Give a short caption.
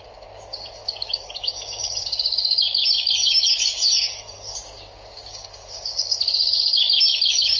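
Songbird singing.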